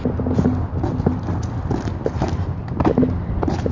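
Footsteps walking on a sidewalk: a run of irregular, light steps.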